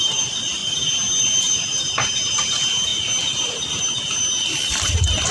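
Steady high-pitched drone of forest insects, with a few crunching footsteps in dry leaf litter about two seconds in and near the end.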